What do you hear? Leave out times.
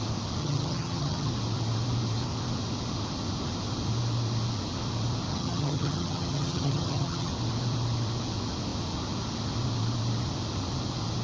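Steady rush of air from a broadcast transmitter's forced-air cooling, with a low electrical hum that swells and fades irregularly underneath.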